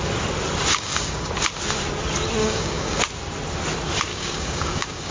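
Honeybees buzzing faintly around a hive entrance as the morning foragers start to fly, broken by six short, sharp clicks spread through, which are the loudest sounds.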